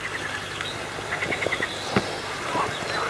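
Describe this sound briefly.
Frogs calling across the marsh in short rattling trills, several times, over quiet outdoor background, with a few soft knocks.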